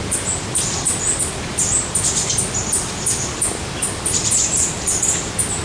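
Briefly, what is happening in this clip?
Small birds chirping.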